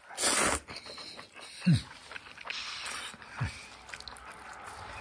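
Noodles slurped in one short noisy draw about half a second in, then two short low 'mm' sounds from the eater, each falling in pitch, the first the loudest.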